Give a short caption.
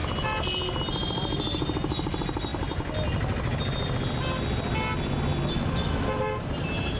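Loud street crowd noise, many voices at once, with vehicle horns tooting and vehicle engines running.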